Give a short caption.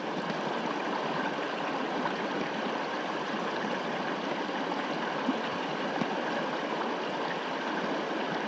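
Shallow mountain stream running over rocks.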